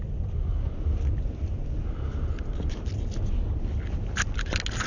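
Walking through thick brush: dry pine straw and leaves crackling underfoot and twigs scraping against clothing, with a denser burst of scraping near the end, over a low wind rumble on the microphone.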